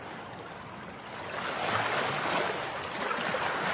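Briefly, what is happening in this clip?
Rushing, washing water.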